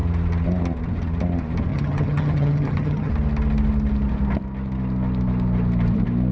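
Nissan's turbocharged KA24DET four-cylinder engine running at fairly steady revs, with a short dip in level about four seconds in before it picks up again.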